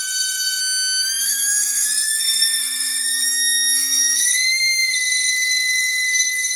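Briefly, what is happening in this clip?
3D-printed resin tornado siren spun by a small brushless race-quad motor, sounding a steady multi-tone wail.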